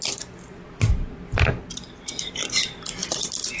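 Foil booster-pack wrapper of Pokémon cards crinkling and crackling in the hands as the pack is opened, a run of short sharp crackles with two louder bumps a little after a second in.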